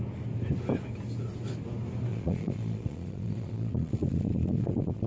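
Wind buffeting the microphone in irregular gusts that grow denser in the second half, over a steady low hum.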